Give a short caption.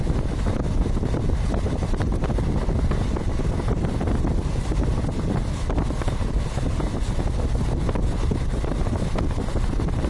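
Loud, steady wind buffeting a phone microphone held at an open window of a moving train, over the train's running noise.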